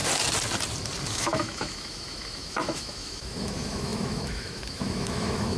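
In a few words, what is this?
chicken carcass handling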